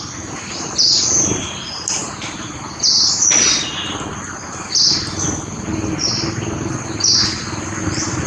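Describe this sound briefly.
A bird calling over and over.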